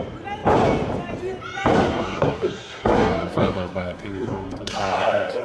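Impacts in a pro wrestling ring: three heavy thuds about a second apart, with men's shouting voices between them.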